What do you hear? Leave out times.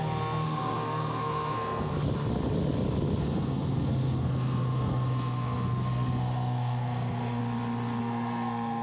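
Mariner 15 hp outboard motor running steadily, pushing the boat along.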